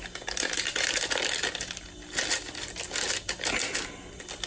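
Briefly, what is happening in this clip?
Plastic M&M's candy bag crinkling as it is handled and torn open by hand.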